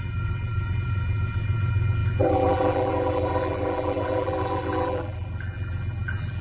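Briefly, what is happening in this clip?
Union Pacific diesel locomotives approaching with a gravel train.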